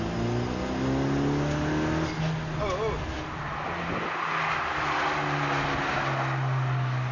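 Dallara Stradale's turbocharged four-cylinder engine pulling hard at full throttle, its note rising in pitch, breaking off briefly about two seconds in as it changes gear, then pulling again.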